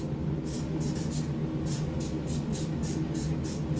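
Marker pen scratching across a paper sheet on a wall as letters and arrows are drawn, in short quick strokes about four a second.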